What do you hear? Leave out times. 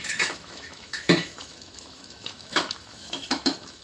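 Metal cooking pot being handled: several scattered sharp clinks and knocks of metal on metal.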